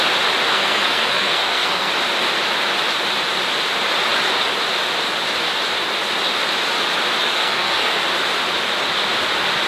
Lluvia audio original
Sonido de lluvia grabada mientras caía sobre el techo de láminas de latón de una casa campestre. El audio está sin editar.
rain, relax, lluvia